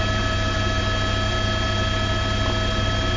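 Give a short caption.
News helicopter's engine and rotor heard from aboard, running steadily.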